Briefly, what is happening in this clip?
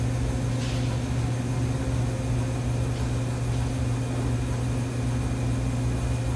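Bridgeport Series I CNC vertical milling machine running with its table traversing.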